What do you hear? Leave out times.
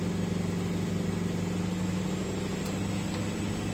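1994 Bompani BO27027 washer-dryer running mid-cycle.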